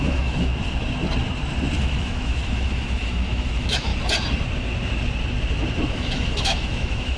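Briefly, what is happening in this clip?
Freight diesel locomotive horns: a short blast, a longer one.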